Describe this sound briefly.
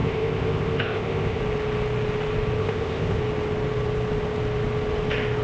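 Steady hum with a constant mid-pitched tone under an even hiss, the background noise of an old 1960s film soundtrack.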